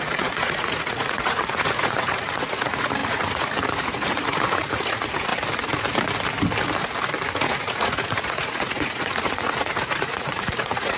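Steady rain pattering on a boat's canvas top, a dense crackle of many small drops.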